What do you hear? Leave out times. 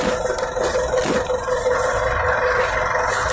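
Steady hum of minibus engines idling.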